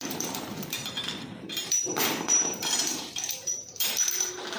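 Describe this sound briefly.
Heavy iron tow chain clanking and chinking as it is handled at a tractor's rear hitch, with a run of sharp metal knocks.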